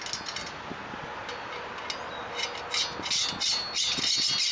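Metal clicking and scraping as a CB antenna's whip is worked and slid in the loosened screw clamp at the top of its coil base, starting a little past halfway and growing busier toward the end.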